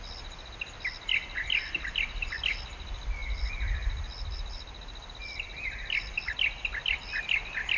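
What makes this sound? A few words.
bird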